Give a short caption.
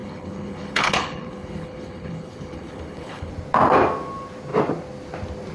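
Kitchen bowls and dishes clattering as they are knocked and set down on the counter: a few separate clanks.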